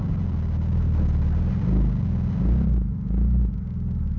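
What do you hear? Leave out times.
Porsche 997 GT2's twin-turbo flat-six heard from inside the cockpit, running at low revs as the car creeps along.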